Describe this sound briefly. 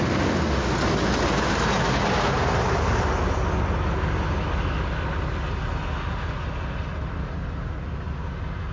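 Humvee's diesel V8 running through a MagnaFlow muffler in place of straight pipes, driving past.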